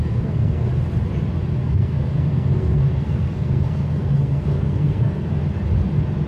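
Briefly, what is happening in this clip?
Steady low rumble of a Sydney Trains V set double-deck electric train heard from inside the carriage.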